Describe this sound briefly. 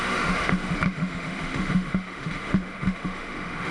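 Motocross dirt bike engine ridden hard, revving up and down through the gears.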